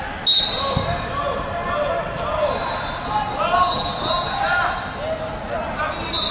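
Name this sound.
whistle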